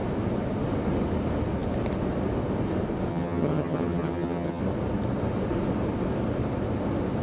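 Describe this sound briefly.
Steady road noise inside a car cruising at highway speed: a low drone from the engine and tyres on asphalt, with a few faint ticks.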